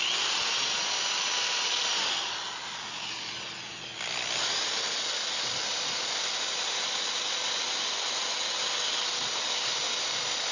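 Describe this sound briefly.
Electric drill with a sanding disc sanding rust off the steel head of a double-bit axe, with a steady motor whine under the noise of the abrasive on the metal.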